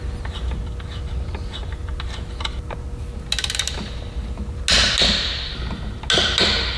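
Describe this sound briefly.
Hand tools working the bolts of a throttle body.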